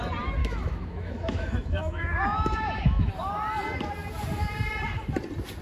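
People's voices calling out across the court during soft tennis play, with a few sharp knocks of ball and racket in the first half.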